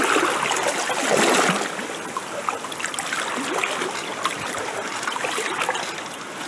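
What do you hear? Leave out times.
Shallow stream running over a rippled stretch.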